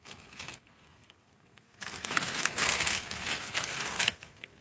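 Dry fallen leaves crunching and crackling under a hand digging into the leaf litter to pull up a mushroom, loudest for about two seconds starting about two seconds in.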